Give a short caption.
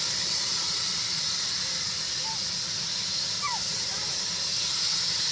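Irish Coast Guard Sikorsky S-92 helicopter running on the ground before takeoff, its turbine engines and rotors making a loud, steady hiss.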